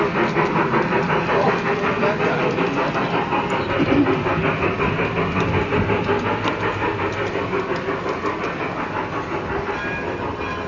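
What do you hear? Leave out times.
G-scale garden railway train running, with a steady rhythmic clicking and clacking along the track.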